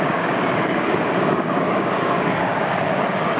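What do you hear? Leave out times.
Helicopter in a slow hover with a line hanging below it for a rescue pickup, its rotor and engine running steadily.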